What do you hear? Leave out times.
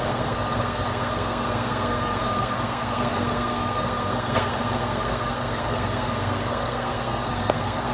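A 5-axis CNC machine milling a car crankshaft: a steady running noise with several steady whining tones from the spindle and cutter.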